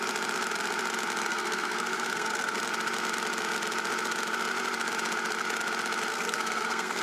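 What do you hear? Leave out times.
Small homemade V4 engine, machined from scratch, running at a steady speed.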